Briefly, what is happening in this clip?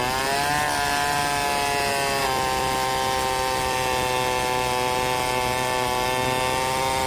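Two-stroke chainsaw at high revs ripping lengthwise through a wooden slab.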